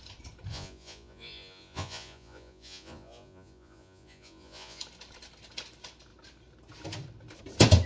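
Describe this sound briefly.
Kitchen handling noises.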